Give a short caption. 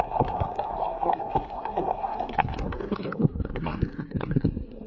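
Muffled underwater sound through a GoPro's waterproof housing: a low churning rumble of water movement with scattered sharp clicks.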